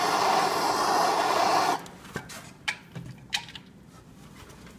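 Handheld gas torch flame burning with a steady hiss as it preheats an aluminum snowmobile heat exchanger to burn out antifreeze before welding. The flame cuts off suddenly about two seconds in, followed by a few light clicks and knocks.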